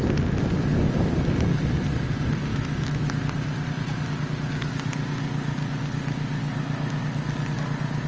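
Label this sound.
engine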